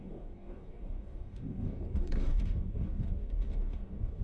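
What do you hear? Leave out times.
Expo Line SkyTrain running on its guideway: a steady low rumble of the train.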